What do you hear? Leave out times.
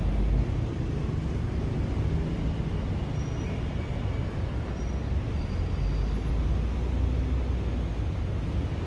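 Heavy city road traffic: a steady rumble of passing buses, cars and other engines.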